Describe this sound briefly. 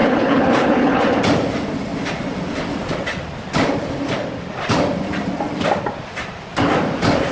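Electric hoist running steadily with a mechanical hum as it lowers a heavy wooden slab on steel cables.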